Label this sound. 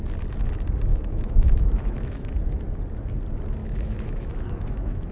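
wind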